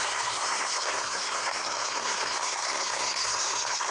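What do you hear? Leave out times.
Toy-grade RC off-road buggy driving on loose gravel.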